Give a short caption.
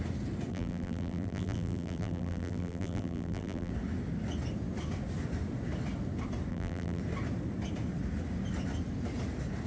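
Freight train of bogie tank wagons rolling past close by: a steady, loud rumble of steel wheels on rail, broken by many short clicks as the wheels run over rail joints.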